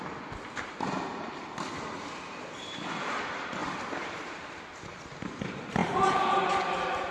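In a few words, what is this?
tennis ball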